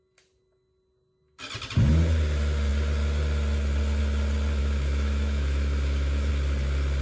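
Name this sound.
motorcycle engine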